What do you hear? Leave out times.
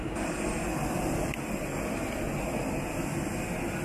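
Steady cabin noise inside an Airbus A320 on the ground after landing: the jet engines' low hum and the airflow hiss as the airliner taxis.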